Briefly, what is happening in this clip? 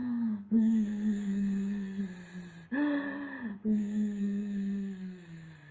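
A woman's voice acting out snoring with long buzzing 'zzzz' sounds, three of them, each separated by a shorter voiced sound that rises and falls in pitch.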